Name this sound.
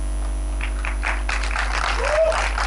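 audience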